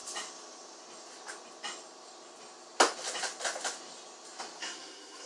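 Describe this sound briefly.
Pots, pans and utensils clattering and clinking at a stove.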